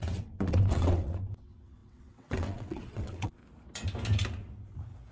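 Plastic laundry basket and clothes handled against the top of a laundry machine: three bursts of knocking, scraping and rustling.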